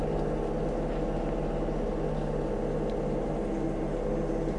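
Kubota U35-4 mini excavator's diesel engine running steadily while the bucket works debris, heard from the operator's seat.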